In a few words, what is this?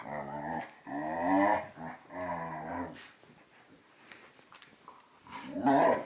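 dog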